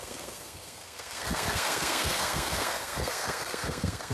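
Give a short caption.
Skis sliding and scraping over packed snow, with wind buffeting the microphone.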